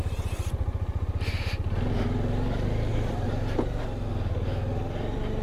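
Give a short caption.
Motorcycle engine running as the bike rides down a rough gravel track.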